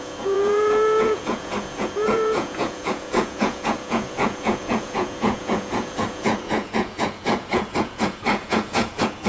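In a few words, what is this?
steam locomotive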